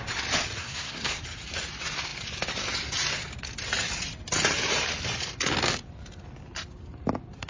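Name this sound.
aluminium foil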